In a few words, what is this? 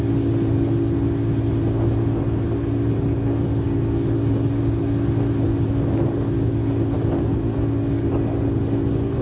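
jet boat engine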